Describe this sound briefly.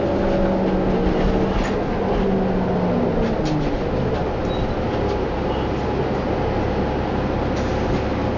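Cummins ISL diesel engine of a 2005 New Flyer D40LF city bus, heard inside the passenger cabin.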